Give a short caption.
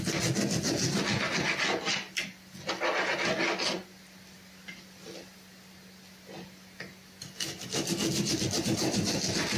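Kitchen knife sawing back and forth through partly frozen pork on a plastic cutting board, in four spells of rapid strokes.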